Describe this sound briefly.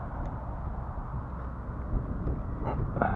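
A small battery-powered RC car's electric motor, heard faintly at a distance, whining up and down in pitch as the car speeds up and slows, over a steady low rumble.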